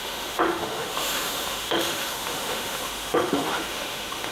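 Thick beef curry sizzling and frying on high heat in a large metal pot as a wooden spoon stirs it, the spoon knocking and scraping against the pot three times. This is the bhuna stage, the meat and masala being browned.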